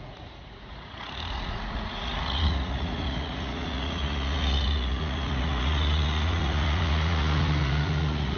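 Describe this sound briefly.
Ford 7610 tractor's four-cylinder diesel engine running as the tractor drives and turns.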